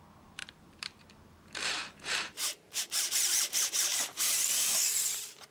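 Power drill with a 6 mm metalworking twist bit boring into plywood. It starts in a few short bursts, then runs steadily as the bit cuts through, and stops near the end.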